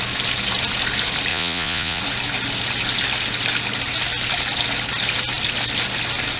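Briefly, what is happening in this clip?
Water trickling and splashing steadily into a koi pond, with a steady low hum beneath it.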